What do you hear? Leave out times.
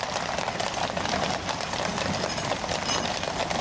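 Hooves of many horses clip-clopping on a paved road in a continuous, overlapping clatter: a mounted column with teams drawing field-gun carriages, passing at a walk.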